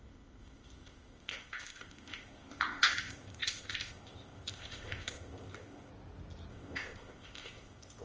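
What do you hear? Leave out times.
Crinkling of a Kinder Joy toy's plastic wrapper and small plastic toy parts clicking and rattling as they are unwrapped and handled, in irregular bursts of sharp clicks.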